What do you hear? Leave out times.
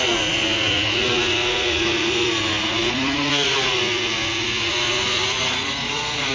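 INGCO CMLI2001 20V cordless oscillating multi-tool running at turned-up speed, its blade cutting through the hard husk of a Monthong durian.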